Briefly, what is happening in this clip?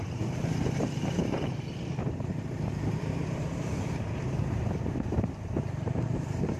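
Small motorcycle engine running steadily while riding along a road, with wind noise on the microphone.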